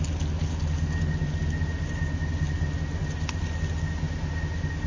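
An engine idling with a steady low hum. A faint high whine comes in about a second in, with a few light clicks.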